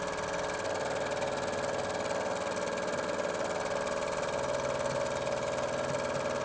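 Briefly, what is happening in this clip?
Computerized embroidery machine running steadily as it sews a placement stitch, with a fast, even stitching rhythm.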